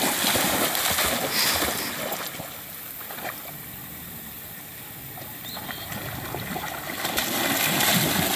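German Shepherd puppy running through shallow creek water, splashing. The splashing is loudest as it bounds off at the start, drops to softer water sounds while it wades farther away, then grows loud again as it runs back near the end.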